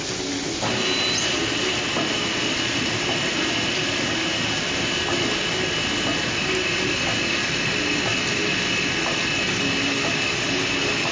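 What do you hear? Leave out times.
Winery must pump running as wet red grape skins and must slosh down from the fermentation tank's door into its hopper.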